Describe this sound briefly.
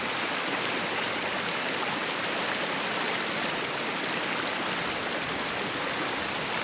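Shallow mountain stream rushing over rocks: a steady, loud water noise.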